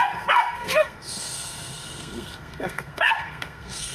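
West Highland white terrier barking in short, high yips during play: three quick barks in the first second, then one or two more about three seconds in.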